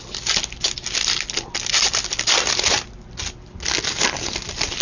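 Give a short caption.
Foil card-pack wrappers crinkling in irregular bursts as trading card packs are opened and handled by hand, with two dull knocks in between.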